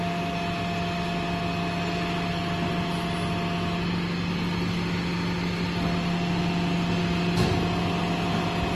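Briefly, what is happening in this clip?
200-ton four-column hydraulic press running: a steady low hum from its pump unit, with a higher whine that comes and goes several times as the press works.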